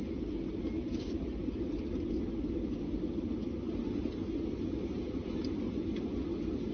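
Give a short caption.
Steady cabin rumble inside an Airbus A320neo descending on approach, heard from a window seat beside the wing: airflow over the fuselage mixed with the hum of its CFM LEAP-1A engines.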